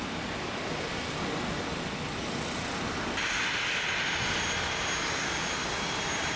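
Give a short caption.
Jet noise from a landing Airbus A320neo with CFM LEAP engines, touching down and rolling out, over steady road-traffic hum.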